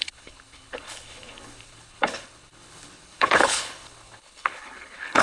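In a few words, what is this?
lumber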